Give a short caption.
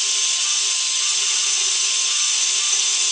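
Cordless angle grinder with a belt-sander attachment spinning up and grinding a metal part held in a vise: a steady high hiss of the abrasive belt on metal over the motor's whine.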